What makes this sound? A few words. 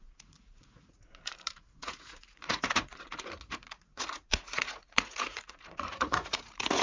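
wrapping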